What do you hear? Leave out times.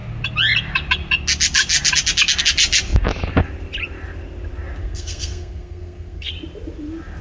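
Pigeons cooing, with scattered chirps of small birds.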